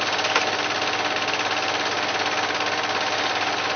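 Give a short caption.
Film projector running.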